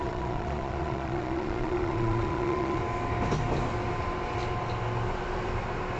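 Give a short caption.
Tobu 10000 series electric train running, heard from inside the car: a steady rumble of wheels on rail, with motor and gear whine tones that rise slowly in pitch as the train picks up speed, and a few light clicks.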